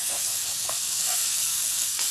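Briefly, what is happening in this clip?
Onion-tomato masala with ground spices sizzling in oil in a metal kadai while a slotted metal spoon stirs it, scraping and ticking against the pan.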